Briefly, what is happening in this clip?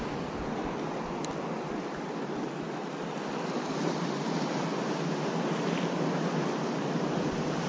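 Sea surf breaking and washing against shore rocks, a steady rush that swells and ebbs slowly.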